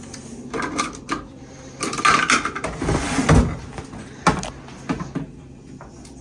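Clicks, knocks and a clatter as a plastic water-filter pitcher and a measuring cup are handled at a stand mixer's steel bowl. The loudest knocks come about two and a half and three and a half seconds in.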